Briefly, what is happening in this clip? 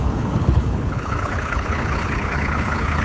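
City road traffic.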